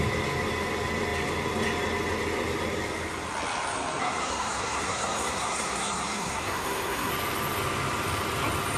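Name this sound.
grinder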